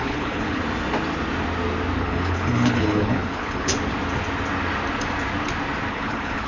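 Steady background rumble and hiss, with a few light metallic clicks from small hardware being handled: an Allen key and nuts on a threaded rod.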